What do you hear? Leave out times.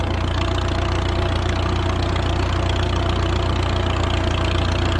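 1937 Farmall F20's four-cylinder engine running as the tractor is driven, through a bare exhaust stack with no muffler.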